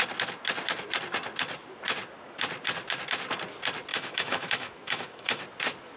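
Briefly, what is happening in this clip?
Portable typewriter being typed on.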